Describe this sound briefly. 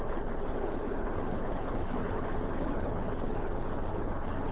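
Union Pacific diesel-hauled passenger train passing close by, its cars rumbling and rattling unevenly.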